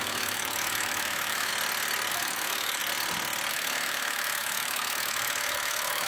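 Barge-coupling river ratchets being cranked tight, their pawls clicking, over a steady hiss.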